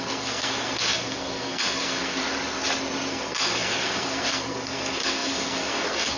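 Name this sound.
floor scraper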